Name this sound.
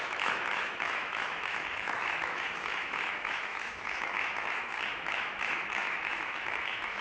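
applause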